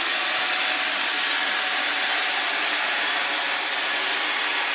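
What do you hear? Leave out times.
iRobot Roomba 600-series (Roomba 650) robot vacuum running on a hard wooden floor: a steady, even whir of its suction fan and brush motors, with a few faint steady tones in it.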